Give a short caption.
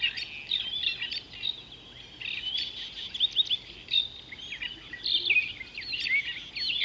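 A dense chorus of small birds chirping and twittering, almost without a break, with a couple of short lulls late on.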